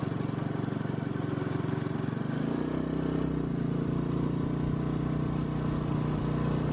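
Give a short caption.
Honda Super Cub's single-cylinder four-stroke engine running as the bike is ridden, heard from on board.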